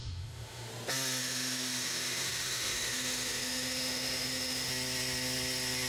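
A motor running steadily with a buzzing, even-pitched drone, starting suddenly about half a second in and cutting off just before the end.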